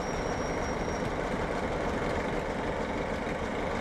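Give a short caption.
Diesel locomotive running.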